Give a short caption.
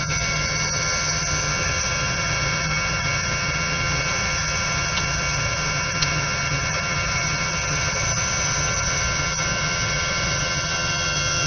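Steady electric buzz with several high whining tones, from ultrasonic probes driven by function generators in a small water container.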